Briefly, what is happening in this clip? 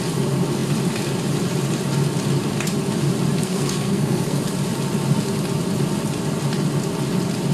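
Fried bitter melon and egg sizzling steadily in a frying pan.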